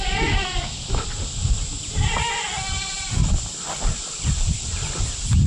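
Goats bleating, two wavering calls in the first half, over low thumps of footsteps through grass that grow louder near the end.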